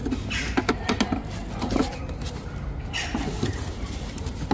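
Sharp clicks and knocks of a hard plastic tail-light unit being handled and offered up to the car's rear: a cluster of taps about a second in, another around two seconds, then a soft rustle.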